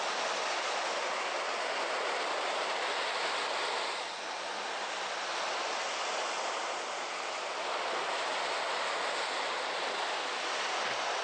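Waves washing on the shore: a steady hiss of surf that swells and eases every few seconds. A single brief knock sounds late on.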